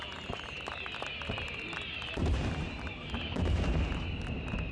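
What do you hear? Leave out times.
Last fireworks crackling and popping over a crowd clapping and cheering.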